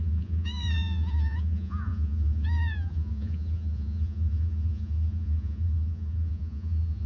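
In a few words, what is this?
cat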